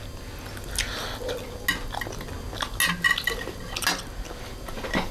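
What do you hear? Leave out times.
Metal forks clinking and scraping against ceramic plates of instant noodles, a scattering of sharp clinks, some ringing briefly, between quieter eating noises.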